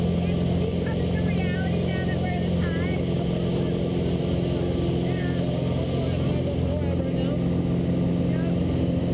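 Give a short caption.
Small jump plane's engine and propeller droning steadily at constant power, loud inside the cabin, with faint voices under it.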